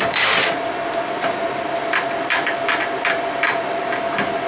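Scattered clicks and taps of a cordless drill-driver's bit and screws against a laser printer's sheet-metal chassis during screw removal. There is a short rasping burst about half a second in and a louder sharp click just before the end, over a faint steady tone.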